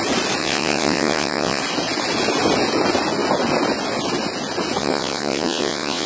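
Steady rushing roar of a large waterfall in flood, muddy water crashing over a cliff into a spray-filled gorge.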